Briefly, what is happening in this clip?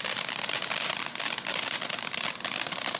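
Ground fountain firework spraying sparks: a steady hiss full of fast, dense crackling.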